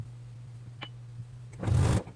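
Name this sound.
fabric rustling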